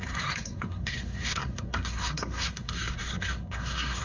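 Hand tool scraping caked muck off a van's steel wheel and tyre, rasping in quick, uneven strokes over a steady low hum.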